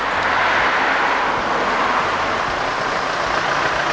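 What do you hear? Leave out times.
Road traffic on a main road: a steady rush of passing vehicles' engines and tyres, swelling and easing gently as they go by.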